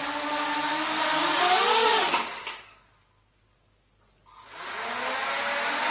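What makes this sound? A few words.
quadcopter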